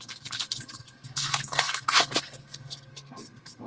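Topps Finest card pack wrappers crinkling and cards being shuffled by hand: a quick, irregular run of crackles and rustles, busiest in the middle, with a faint steady hum underneath.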